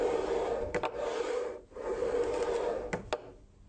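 Cutting head of a Keencut flexo plate cutter drawn twice along its aluminium cutter bar, the blade scoring a flexographic plate in light strokes: each stroke is a steady sliding noise with a hum, lasting one to two seconds, with a sharp click near the end of each. It goes quieter near the end.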